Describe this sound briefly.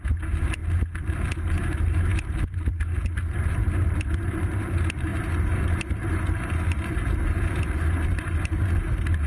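Wind and road rumble on a GoPro Hero 2 mounted on a moving bicycle's seat post: a loud, steady low rumble with many small knocks from bumps in the road surface.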